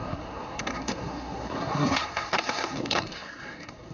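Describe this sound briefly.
Skateboard wheels rolling on concrete.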